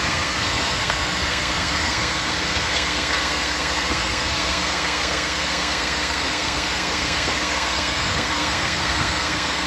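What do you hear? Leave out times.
Steady hiss and hum of equipment and ventilation in a ship's ROV control room, heard through the open audio feed, with a few faint steady tones and occasional small ticks.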